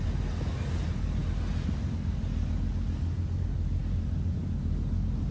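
A boat underway: its engine runs steadily, low and loud, with wind buffeting the microphone and water rushing past the hull.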